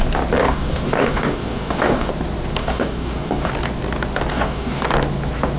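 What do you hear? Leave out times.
Soft, irregular rustles and light footsteps of someone creeping slowly through a quiet room, clothing brushing as they move, over a low steady hum of room tone.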